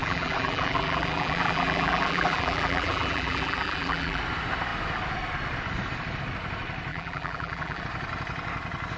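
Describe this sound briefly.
Ducati Scrambler Sixty2's 399 cc air-cooled L-twin engine running as the bike rides at low speed, its note rising and falling with the throttle.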